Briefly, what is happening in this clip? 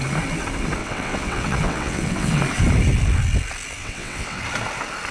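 Mountain bike riding down a rough trail: continuous tyre noise over rock and gravel, with frequent knocks and rattles from the bike.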